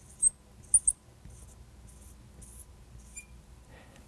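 Felt-tip marker drawing on a glass lightboard, faint: a few short high squeaks in the first second or so, then a string of brief scratchy strokes about every half second as dots and short lines are drawn.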